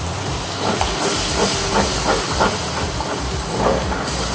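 Onion-tomato paste frying in hot oil in a kadai, sizzling and hissing loudly where rinse water has just been added to the oil, with a few pops and spatters. The hiss grows louder about a second in.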